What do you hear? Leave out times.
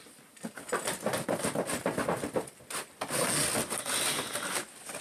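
Gift packaging being handled and pulled out of a box: a run of small clicks and rustles.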